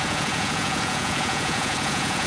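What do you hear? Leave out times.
Band sawmill running steadily as a board of Albizia procera (wangkal) timber is fed through the blade.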